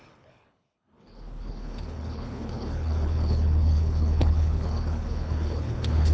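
Crickets chirping steadily at night. The sound cuts out briefly about half a second in, then resumes with a low steady rumble building underneath and a few faint clicks near the end.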